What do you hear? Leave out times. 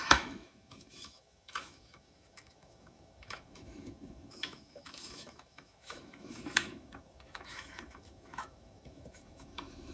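Handling of a Milwaukee M18 Fuel cordless circular saw, not running: scattered clicks, taps and short scrapes of its plastic and metal parts as it is turned over and adjusted.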